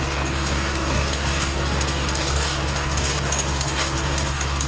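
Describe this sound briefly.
LKT forestry skidder's diesel engine running steadily at an even speed, with faint scattered clicks and rattles.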